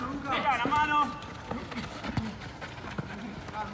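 Players shouting on a five-a-side pitch for about the first second, followed by running footsteps and short knocks of the ball being played on artificial turf.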